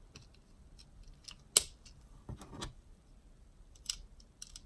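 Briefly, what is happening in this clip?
Plastic LEGO bricks being handled and pressed together: scattered sharp clicks and short clusters of clattering and rustling, with quiet gaps between.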